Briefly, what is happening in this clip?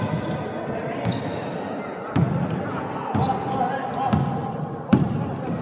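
Basketball dribbled on a wooden gym court, sharp repeated bounces with short high sneaker squeaks, and players' and spectators' voices echoing in the hall.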